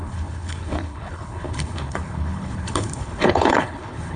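Sticky slime being kneaded and stretched by hand: faint scattered clicks and pops, with one louder, longer squelch about three and a half seconds in.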